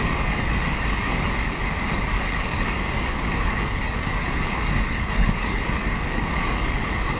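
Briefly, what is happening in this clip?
Steady wind rush over the microphone of a camera on a road bicycle coasting downhill at speed, with a low rumble of tyres on asphalt and a few brief knocks from bumps in the road.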